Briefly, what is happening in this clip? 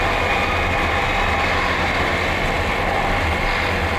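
Motorcycle engine running steadily while riding at road speed, its pitch drifting a little up and down as the throttle changes, over a low rumble of wind and road noise.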